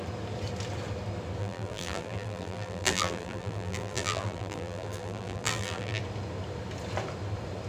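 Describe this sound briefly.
Metal ladle and spatula clanking and scraping against a large aluminium wok while a stir-fry is tossed.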